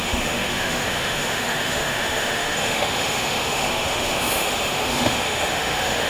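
BMW 7 Series sedan rolling slowly on the road, a steady low engine and tyre hum.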